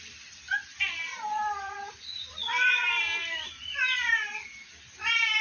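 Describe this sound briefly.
Several cats and kittens meowing over and over, a dozen or so drawn-out meows that rise and fall in pitch, some overlapping. A few short sharp clicks fall between them.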